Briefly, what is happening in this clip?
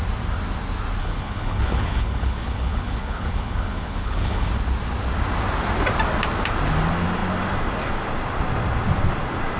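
Low steady rumble of a car, engine and road noise.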